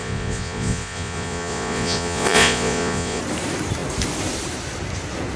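A gap wedge striking a golf ball off a driving-range mat on a chip shot: one crisp click about two seconds in, with a brief ring after it.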